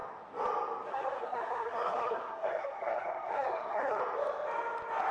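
Dogs barking and yipping in play, an almost unbroken run of barks and yips.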